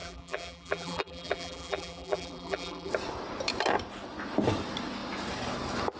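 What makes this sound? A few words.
knife chopping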